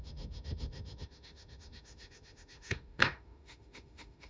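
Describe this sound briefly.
Diamond needle file rasping in quick, even strokes against the wire spoke ends of a 1/12 scale plastic model wheel.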